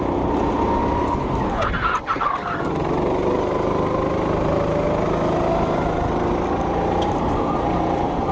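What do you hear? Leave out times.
Go-kart engine heard from the driver's seat while lapping.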